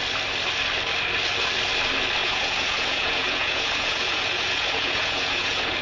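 Steady rushing, spraying water, an even hiss with no breaks.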